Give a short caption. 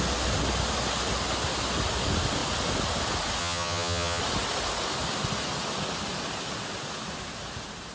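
Waterfall.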